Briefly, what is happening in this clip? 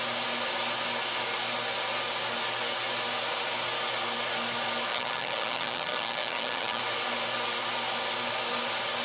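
Nutribullet Combo full-size blender motor spins up and runs steadily at high speed through a green smoothie, with a steady whine.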